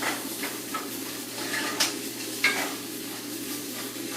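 A utensil scraping and knocking against a cast iron pan as beet greens and stems are stirred, a handful of short clatters with the loudest about two seconds in, over a faint steady sizzle of butter and oil.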